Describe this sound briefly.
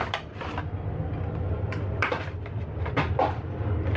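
Hands opening a razor's cardboard box and plastic packaging: a dense run of crinkling, rustling and clicks as the card and plastic are pulled apart.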